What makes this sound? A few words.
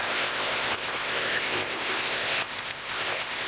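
ice skates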